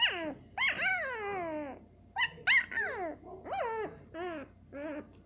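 Week-old Siberian Husky puppy crying: a string of high whining cries that fall in pitch, the longest lasting about a second, followed by shorter, fainter whimpers toward the end.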